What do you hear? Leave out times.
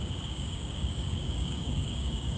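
Crickets chirring in a steady, unbroken high drone over a low, uneven rumble.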